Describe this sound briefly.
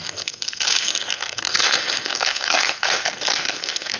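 Foil wrapper of a Panini Donruss Clearly Football trading-card pack being torn open and crinkled.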